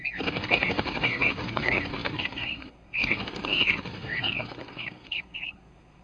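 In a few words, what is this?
bird wings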